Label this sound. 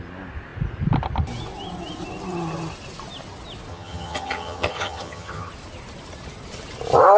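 wild animal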